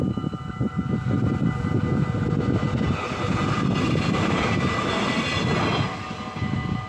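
Level crossing bells ringing steadily while a Stadler GTW diesel multiple unit passes over the crossing. Its engine and running noise swell from about two and a half seconds in and drop off sharply at about six seconds. Wind buffets the microphone with an uneven low rumble.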